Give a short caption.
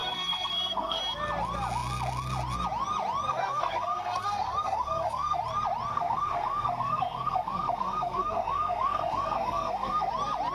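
Police escort vehicle's siren in a fast yelp.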